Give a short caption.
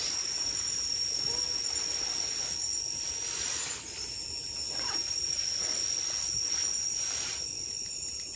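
Night insects in the forest trilling steadily at a high pitch.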